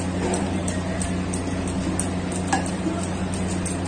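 Silicone spatula stirring thick mango pulp and milk in a glass bowl: faint, repeated soft scraping strokes over a low steady hum.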